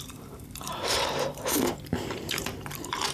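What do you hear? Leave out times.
Close-miked eating of raw seafood: steady wet chewing clicks.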